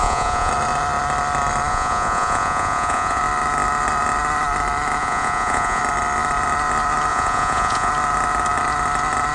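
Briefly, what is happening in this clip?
HPI Savage X 4.6 nitro truck's 4.6 cc two-stroke glow engine idling steadily with a buzzing note, run at idle during its first break-in tank.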